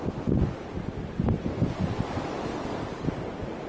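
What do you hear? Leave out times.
Strong wind buffeting the microphone in irregular low gusts, over small sea waves breaking and washing on the shore.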